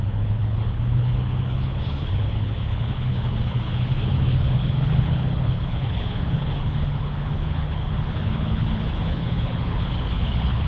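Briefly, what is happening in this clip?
Diesel locomotives of an approaching Norfolk Southern freight train heard at a distance.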